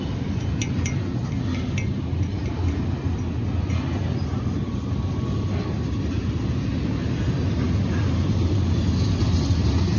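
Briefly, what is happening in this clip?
Double-stack container well cars of an intermodal freight train rolling past: a steady low rumble of steel wheels on rail, with a few brief faint squeals and clicks.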